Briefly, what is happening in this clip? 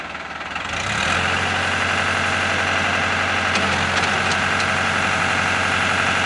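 Escorts Powertrac 4455 tractor's diesel engine running, powering the loader backhoe.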